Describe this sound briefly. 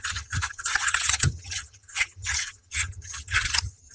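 Cats chewing crunchy puffed snack balls: rapid, irregular crisp crunches, with a few dull low thumps mixed in.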